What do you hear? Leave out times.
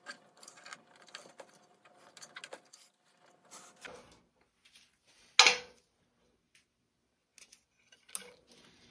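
Vinyl electrical tape being pulled off the roll and wound around a pipe, a faint irregular crackling of small clicks.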